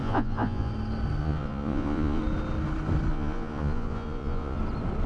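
Motorcycle engine running while the bike is ridden, its note shifting in pitch a little over a second in, with wind rushing over the microphone.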